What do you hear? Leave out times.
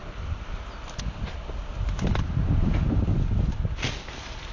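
Dense vines and brush being pushed through and cut: rustling and snapping foliage with sharp cracks, several in quick clusters, over a low rumble that swells and fades.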